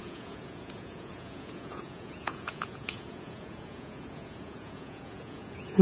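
Steady high-pitched insect chorus with a few faint clicks. About five and a half seconds in, two short loud calls, each falling in pitch, come half a second apart.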